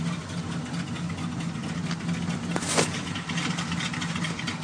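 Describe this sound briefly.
350 Chevy V8 idling steadily.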